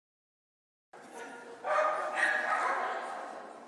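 Silence for about a second, then a dog barking mixed with people talking.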